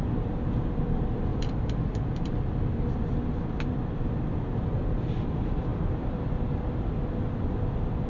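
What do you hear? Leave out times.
In-cab sound of a 2023 Chevrolet Silverado 1500 ZR2 Bison cruising at about 50 mph: a steady rumble from its 33-inch off-road tyres with a low hum from the 6.2-litre V8 underneath.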